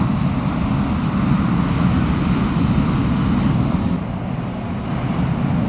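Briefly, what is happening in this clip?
Storm surf breaking and churning, with wind rumbling on the microphone.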